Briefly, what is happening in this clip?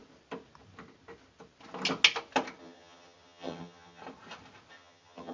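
Ratchet wrench working an ignition coil mounting bolt: irregular small metallic clicks and knocks.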